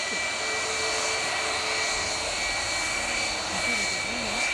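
Boeing 757-200 airliner taxiing past at low power: a loud, steady rush of jet-engine noise with a thin high whine on top.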